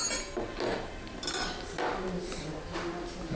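Metal cutlery being laid down on a tray place setting, clinking about four times with short bright rings as the pieces touch each other and the tray.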